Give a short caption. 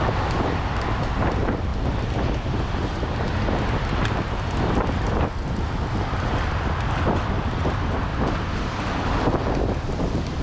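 Road traffic passing through a city intersection: cars, vans and a small truck driving by in a steady wash of engine and tyre noise, with wind rumbling on the microphone.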